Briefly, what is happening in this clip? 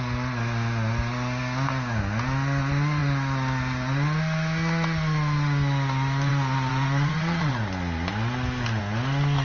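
Chainsaw running at high revs through wood, its pitch sagging and recovering under load.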